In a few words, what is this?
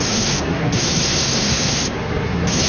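airbrush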